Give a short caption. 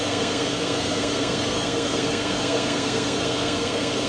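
Miyano BND-34T5 CNC turning center running with its spindle turning at 3000 rpm: a steady machine whir with several constant tones.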